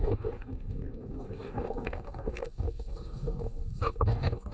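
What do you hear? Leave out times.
Water heard by an underwater camera: a muffled, steady rushing rumble with many short clicks and crackles scattered through it.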